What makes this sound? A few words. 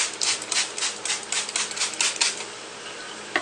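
spray bottle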